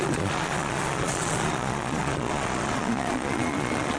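A motor vehicle running close by, a steady engine hum that shifts to a higher pitch about three seconds in, over road traffic noise, with a few short sharp knocks along the way.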